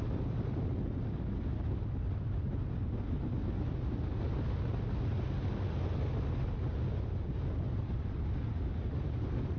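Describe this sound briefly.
Steady wind buffeting on the microphone of a camera on a Lamborghini Huracán lapping a race track at about 55 to 80 mph, a constant low rumble with the car's running noise underneath.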